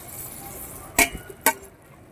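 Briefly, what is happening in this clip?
A metal ladle stirring in a metal wok of curry: a short scrape, a few sharp knocks against the pan.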